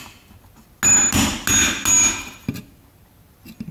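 Sharp clicks and clatter of hard plastic parts being handled as terminals are pressed into a blower fan control module's connector housing. There is a single click near the start, a dense cluster of knocks lasting just over a second starting about a second in, and one more click shortly after.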